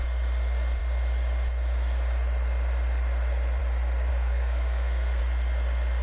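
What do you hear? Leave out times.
Hand-held hair dryer blowing steadily, heating vinyl wrap so it softens and conforms into a corner, over a steady low hum.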